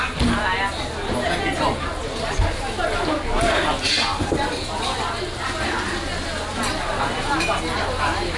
楊梅第一市場, Yangmei Dist., Taoyuan City - Old traditional market
Old traditional market, traffic sound, vendors peddling Binaural recordings, Sony PCM D100+ Soundman OKM II
Taoyuan City, Taiwan, August 2017